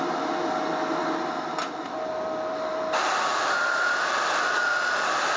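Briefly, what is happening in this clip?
Portable band saw running and cutting a steel bracket, a steady motor hum with a whining tone.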